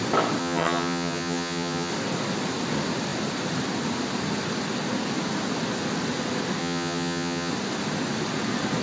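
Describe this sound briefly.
Steady rushing of water falling down a man-made waterfall wall.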